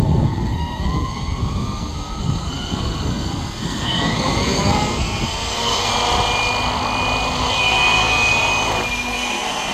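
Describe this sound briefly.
Electric RC helicopter (Align T-Rex 700 stretched to 800) with a Dominator 490kv brushless motor spooling up.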